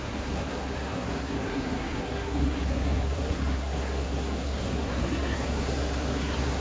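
Steady outdoor street noise with a constant low rumble underneath.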